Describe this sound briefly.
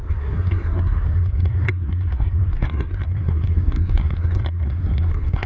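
Steady low rumble of a vehicle being ridden along a bumpy dirt trail, with frequent knocks and rattles over the bumps.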